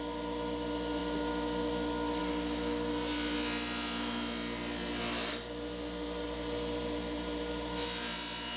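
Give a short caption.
Bench grinder with a buffing wheel charged with green compound, its motor humming steadily.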